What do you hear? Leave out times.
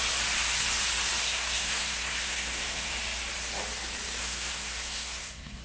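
Smash-burger patty and onions sizzling loudly on a hot Blackstone steel griddle as they are pressed flat under a cast iron burger press.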